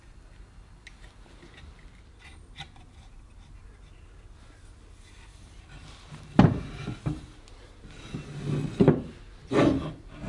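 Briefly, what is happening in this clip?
Light, scattered metal clicks and knocks of a Stanley Bedrock No. 608 jointer plane being reassembled and adjusted, its front knob screwed down and its blade set.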